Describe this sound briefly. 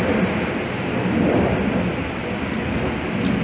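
Air conditioner running: a steady hum and rush of noise.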